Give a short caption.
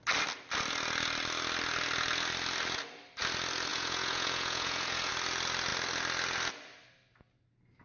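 Ridgid cordless impact driver with a 9/16 socket tightening a bolt on the lift carriage's cable pulley.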